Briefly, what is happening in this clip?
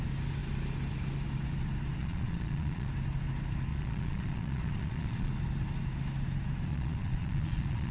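Tuk-tuk's small engine idling steadily in stopped traffic.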